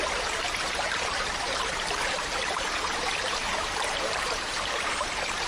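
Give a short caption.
River water flowing steadily: an even, continuous rush with fine bubbling texture and no pauses.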